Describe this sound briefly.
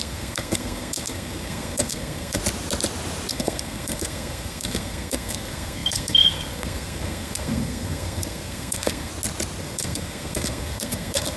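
Typing on a computer keyboard: irregular runs of quiet key clicks with short pauses between words.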